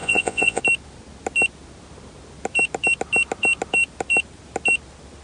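An iCarsoft MB II handheld scan tool beeping at each button press as its menu is scrolled: about fourteen short, identical high beeps with clicks, in quick runs with a pause in the middle.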